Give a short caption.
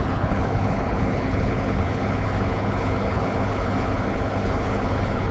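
A large vehicle's engine idling steadily, a constant even drone with no changes in speed.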